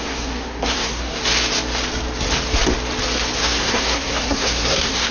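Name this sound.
bubble wrap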